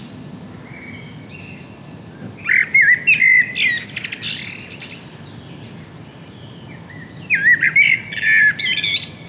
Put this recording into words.
primtemps .21hr. un oiseau commence son chant.campagne. countryside.evening bird chant.